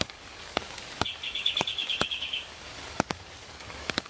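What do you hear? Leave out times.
Galapagos finches calling.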